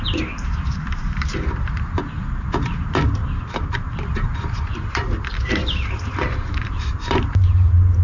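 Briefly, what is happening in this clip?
Scattered small metal clicks and knocks from hands working the lid and element out of a Ford 8N tractor's canister oil filter housing.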